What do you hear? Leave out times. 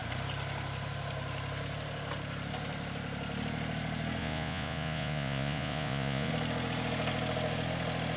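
Engine of an old Yanmar 10-row riding rice transplanter running steadily as it plants in a flooded paddy.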